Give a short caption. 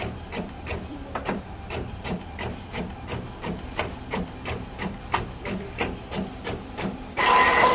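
Epson WorkForce WF-7720 inkjet printer printing a sheet.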